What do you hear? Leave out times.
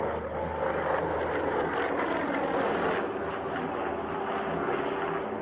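Douglas DC-2 airliner's twin radial piston engines and propellers droning steadily as it flies past overhead.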